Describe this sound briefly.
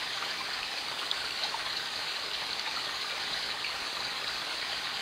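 A small forest creek running: a faint, steady rushing of water.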